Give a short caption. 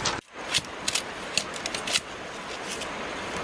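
Machete chopping green bamboo: sharp, bright knocks in irregular quick runs, over a steady background hiss.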